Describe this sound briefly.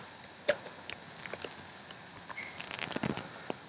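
Typing on a computer keyboard.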